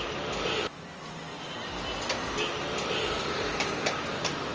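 Busy roadside food-stall din: a steady wash of traffic-like noise and background voices, with scattered sharp taps and clacks of cooking work at a parotta griddle. The background changes abruptly about a second in.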